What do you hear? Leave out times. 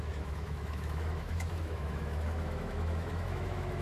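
Diesel tractor engine running steadily.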